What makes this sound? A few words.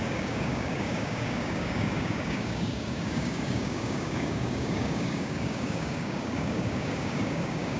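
rushing water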